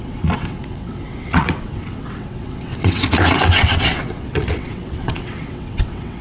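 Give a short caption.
A knife cutting raw chicken leg quarters on a plastic cutting board: irregular taps and knocks of the blade and meat on the board, with short scraping and rustling stretches.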